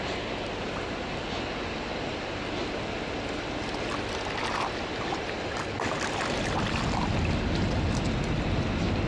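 Wels catfish splashing at the surface in shallow water at a pebble shore, over a steady wash of water. There are a few small splashes about four and a half and six and a half seconds in, and one sharp plop about five and a half seconds in, the loudest sound.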